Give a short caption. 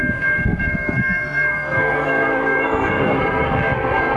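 An approaching diesel freight locomotive's air horn sounds several long blasts.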